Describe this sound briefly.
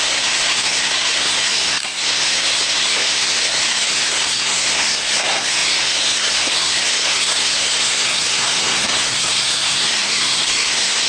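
Pork belly, pork neck and marinated pork and duck sizzling on a large hot griddle, a steady frying hiss. A few sharp clicks of metal tongs on the griddle cut through it.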